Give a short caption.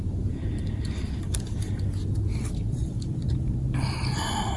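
Close rustling and scraping of camouflage clothing and fishing gear as a rod and a hooked catfish are handled. It runs over a steady low rumble.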